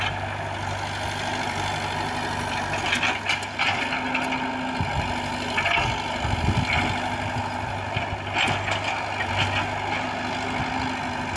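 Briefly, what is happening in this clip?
Komatsu PC78UU mini excavator's diesel engine running steadily while it digs.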